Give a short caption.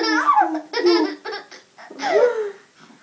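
Baby laughing in a string of short bursts.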